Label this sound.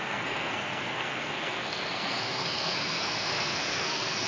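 rain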